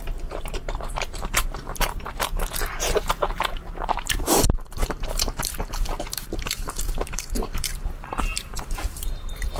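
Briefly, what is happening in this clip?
Close-miked eating: a person biting and chewing food.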